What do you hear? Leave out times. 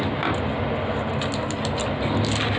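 Small handling sounds of a roll of tape and a thin wire being worked by hand.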